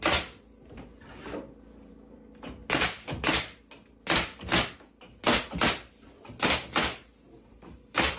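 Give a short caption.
DeWalt battery-powered cordless nailer driving nails into cedar countertop boards.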